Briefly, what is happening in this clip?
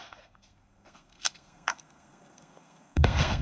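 Shotgun shots at clay targets.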